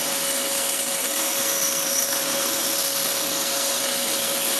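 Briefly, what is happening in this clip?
Benchtop bandsaw running and cutting a 1/8-inch plywood gusset: a loud, steady whirr with a constant whine, starting and stopping abruptly.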